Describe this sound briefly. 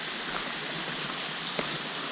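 Shallow woodland creek running over rocks, a steady rush of water.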